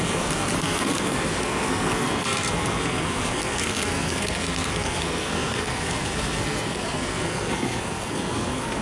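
Arnold N-scale model of a Renfe series 440 electric unit running on its track: a steady running noise with scattered small clicks from the wheels on the rails, slowly fading as it moves away.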